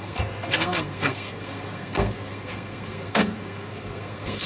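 Kitchenware being handled: a few sharp knocks as the plastic meat tray and other things are set down and picked up around the sink, then a short rustle near the end, over a low steady hum.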